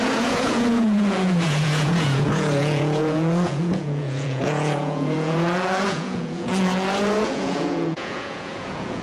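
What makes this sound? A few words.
race car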